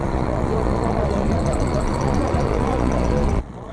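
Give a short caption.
Outdoor ambience at a road crash scene: several people talking indistinctly over the steady rumble of road traffic or idling vehicles.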